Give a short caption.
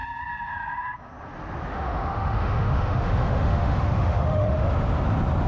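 GMC Hummer EV pickup launching hard.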